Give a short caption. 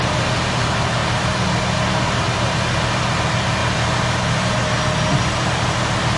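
Mobile crane's diesel engine running steadily under load, a low even drone.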